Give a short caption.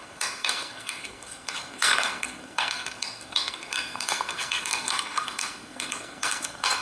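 A spoon stirring food in a cooking pan, clinking and scraping against it, over a faint sizzle of frying.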